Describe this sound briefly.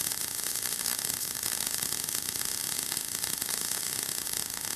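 Semi-automatic MIG/MAG welding arc, a steady dense crackle, as a continuous bead is laid with the torch angled forward (pushed).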